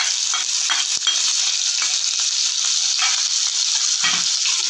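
Sliced onions frying in hot oil and ghee in a kadai: a steady sizzle with many small crackles.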